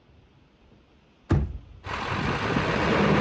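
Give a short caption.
Ford F-350 Super Duty with a 7.3 Power Stroke turbo-diesel V8 driving slowly along a dirt track, engine running steadily with road noise.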